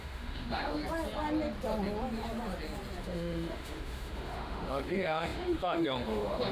烏來區烏來里, New Taipei, Taiwan - At the bus station
At the bus station, Ready to take the bus